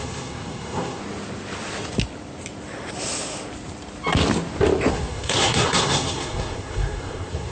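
A few sharp knocks and clatters with rustling between them, the loudest about four and five and a half seconds in.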